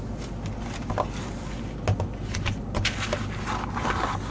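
Light handling noise: scattered soft clicks and a brief rustle near the end, as kit materials and their plastic packaging are moved about.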